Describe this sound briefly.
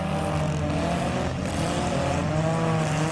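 Engines of small four-cylinder demolition derby cars revving hard, many pitches rising and falling over one another.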